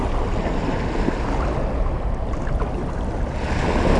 Quillebeuf-sur-Seine, France - High tide
Recording of the high tide in the Seine river, the river is flowing backwards. A big boat is passing by the river.